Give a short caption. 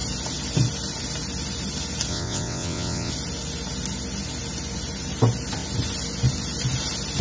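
Chopped garlic and onion frying in oil in a stainless steel pan, a steady sizzling hiss, with occasional clicks and scrapes of a spatula stirring against the pan.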